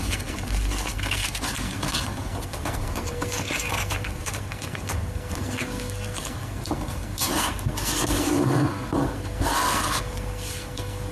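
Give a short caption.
A sheet of paper being folded and creased by hand.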